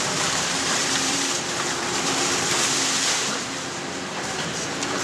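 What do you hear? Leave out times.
Tracked demolition excavator's diesel engine running steadily while its demolition grab crushes and tears into the building, with crunching and clattering of breaking concrete and metal debris.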